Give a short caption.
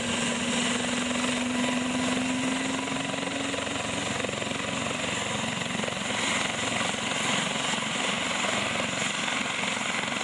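Helicopter running on the ground: a loud, steady rush of turbine and rotor noise.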